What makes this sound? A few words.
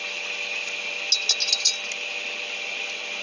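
angle grinder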